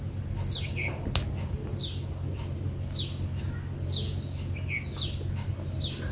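A bird chirping over and over, each call a short falling chirp, about one a second, over a steady low hum. A single sharp click comes about one and a half seconds in.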